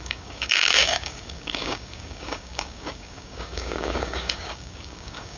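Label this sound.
crunchy snack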